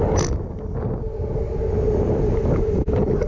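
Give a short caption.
Wind buffeting the microphone of a bike-mounted camera while cycling, over rumble from the tyres on the path. A steady hum runs underneath, and scattered clicks and knocks come from bumps in the path.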